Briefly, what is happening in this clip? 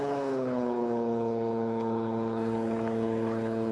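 Engine of the fire-hose water pump running steadily at high revs.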